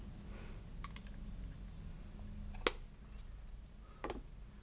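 Small hard-plastic clicks and knocks of stamping supplies being handled on a tabletop. There are three sharp clicks: about a second in, just before three seconds in (the loudest), and a little after four seconds in, over a faint low hum.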